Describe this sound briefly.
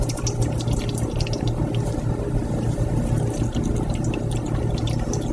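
Liquid dripping and trickling as wilted spinach wrapped in cheesecloth is wrung out, in many small irregular drops, over a steady low hum.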